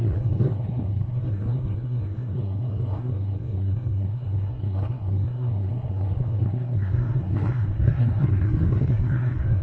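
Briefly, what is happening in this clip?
A steady low rumble.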